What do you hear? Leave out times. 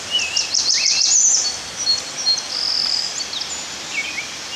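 Songbirds singing.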